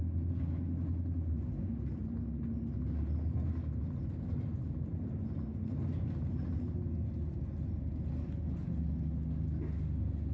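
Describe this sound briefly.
Bus running on the road.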